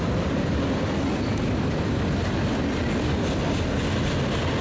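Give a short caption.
Loaded double-stack intermodal container cars of a CSX freight train rolling steadily past close by: a continuous rumble of steel wheels on the rails.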